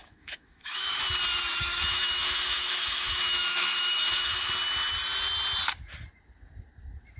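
Cordless drill boring a tap hole into a maple trunk: a steady whine that starts about half a second in and runs for about five seconds before stopping.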